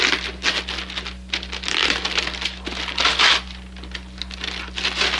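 Brown wrapping paper crinkling and rustling as a parcel is unwrapped by hand, in a run of irregular bursts.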